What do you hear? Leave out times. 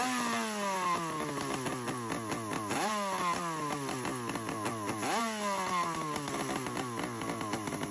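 Kawasaki 550cc two-stroke engine being revved over and over: about ten sharp throttle blips, each a quick jump in pitch that slides slowly back down as the engine winds off.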